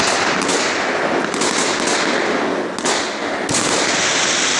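Aerial fireworks shells bursting: several sharp bangs, about six in five seconds, over a continuous dense crackle.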